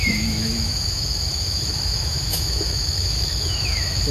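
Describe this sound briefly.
Forest ambience: a steady high insect drone.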